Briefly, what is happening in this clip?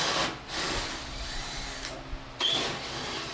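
Hand-tool work on the bolts holding a riding mower's front shroud.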